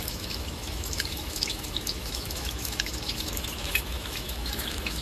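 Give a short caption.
Rainwater running down a rain chain of small metal cups, trickling and dripping from cup to cup with many quick splashes.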